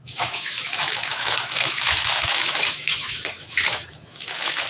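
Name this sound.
plastic bag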